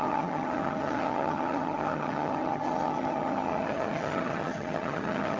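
Passenger train running: a steady rolling noise with a hum of several steady tones, which fades for a few seconds near the end.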